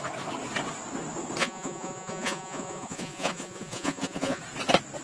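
A steady, high-pitched insect drone like crickets chirring, with scattered short clicks and rustles of hands handling things, the sharpest about four and a half seconds in.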